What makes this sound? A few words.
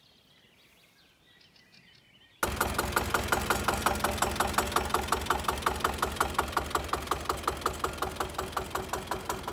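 tractor engine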